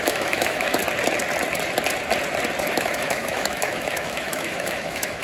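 Audience applauding, a dense patter of clapping with some sharp, close claps standing out, easing slightly near the end.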